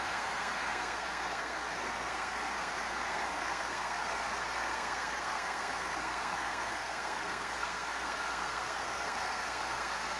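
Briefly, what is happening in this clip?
Marx tinplate O-gauge toy train running slowly at a constant speed on three-rail track: a steady, even running noise from its electric motor and wheels on the metal rails.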